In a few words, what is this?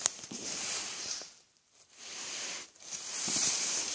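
footsteps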